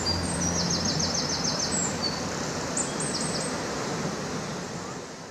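Steady rushing of a waterfall plunging over a rock ledge into a pool, with a small bird's high chirps and a quick even trill of about eight notes about half a second in. The sound fades out near the end.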